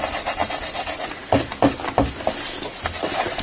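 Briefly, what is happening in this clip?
Eraser rubbing out pencil lines on cardstock in short strokes.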